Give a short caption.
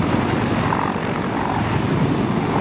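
Sikorsky CH-53E Super Stallion heavy-lift helicopter's rotors and turbine engines running steadily in flight while it carries an M777 howitzer as a sling load.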